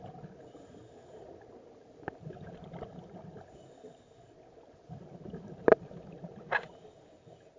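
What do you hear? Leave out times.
Scuba breathing through a regulator heard underwater.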